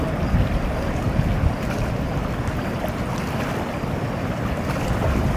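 Steady rushing of river rapids, with wind buffeting the microphone in an uneven low rumble.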